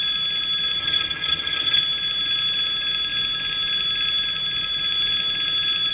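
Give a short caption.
Railway level crossing's electric warning bell ringing continuously at a steady level.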